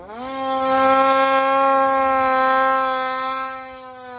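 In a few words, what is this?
snowmobile engine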